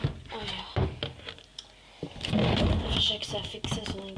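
Several knocks and thuds of handling: a sharp knock at the start, another about a second in, and a louder cluster of thumps midway. A voice is heard indistinctly afterwards.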